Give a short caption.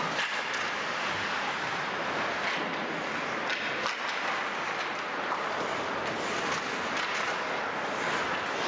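Ice hockey play: skates scraping the ice under a steady, noisy background, with scattered sharp clacks of sticks and puck.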